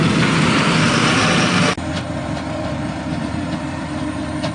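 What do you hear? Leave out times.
ROPA Tiger 4 sugar beet harvester running in the field, a steady engine drone with a constant tone on top, slowly fading as it moves away.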